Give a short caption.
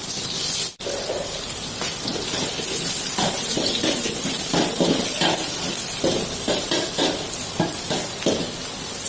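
Sliced shallots and garlic sizzling in hot cooking oil in an aluminium wok, with a metal spatula scraping and clinking against the pan as they are stirred.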